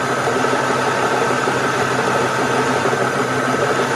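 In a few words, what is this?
lathe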